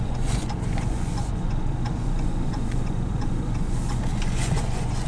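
Car cabin noise while stopped in traffic: a steady low hum, heard from inside the car, with a faint regular ticking running through it.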